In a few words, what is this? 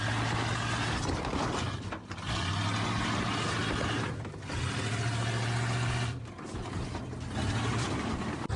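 truck engine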